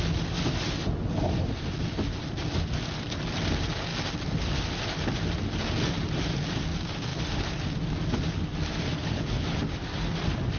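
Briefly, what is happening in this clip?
Rain hitting the windshield and roof of a moving car over steady tyre and road rumble, heard from inside the cabin.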